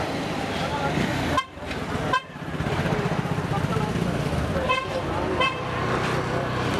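Street crowd chatter with short vehicle horn beeps: two loud toots about one and a half seconds in, then two fainter ones about four and a half and five and a half seconds in.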